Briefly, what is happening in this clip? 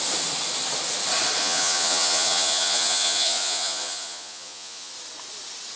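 Steam train pulling slowly through a station behind a GWR tank locomotive: a loud, steady hiss of steam over the rolling of the carriage wheels.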